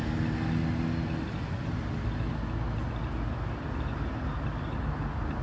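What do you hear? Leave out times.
Motorcycle and trike engines running as a group of riders passes on a city street, a steady deep engine sound with street traffic mixed in.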